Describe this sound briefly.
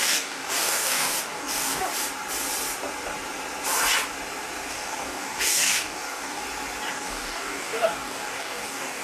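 Canister vacuum cleaner running steadily as its nozzle works over a heat pump's indoor unit.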